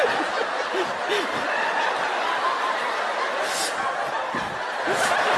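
Audience laughing, a steady spread of laughter with a few single voices standing out, swelling a little near the end.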